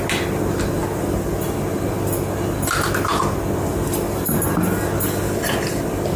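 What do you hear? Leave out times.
Metal spoon scooping thick pizza sauce from a bottle and spreading it over a pizza base on a steel plate.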